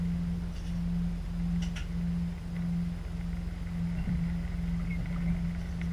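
A diesel multiple unit's engine idling while the train stands at a platform, heard from the driver's cab as a steady low hum with a slight pulse and a few faint clicks.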